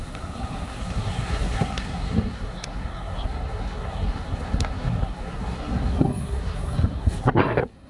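Wind buffeting the microphone of a camera on a moving bicycle: a loud, steady low rumble, with a faint steady hum above it.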